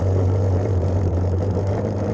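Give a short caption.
Grass racing kart's small engine heard from on board, running hard at high revs.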